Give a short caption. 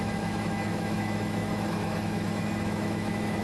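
Bell 407 helicopter's turboshaft engine and rotor running, heard from inside the cabin: a steady, loud whine of several held tones over a dense rush.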